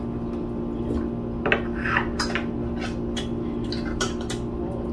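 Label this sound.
cutlery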